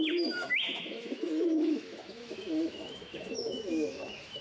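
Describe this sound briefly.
Common wood pigeon cooing in low, repeated phrases, with songbirds chirping and calling higher up over it.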